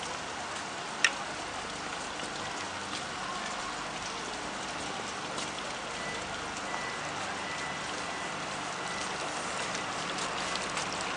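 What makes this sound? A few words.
background noise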